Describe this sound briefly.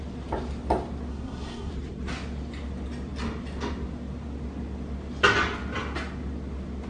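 A metal wire jar lifter and glass canning jars clinking and clanking against a steel stockpot as jars are lifted out of the boiling-water bath.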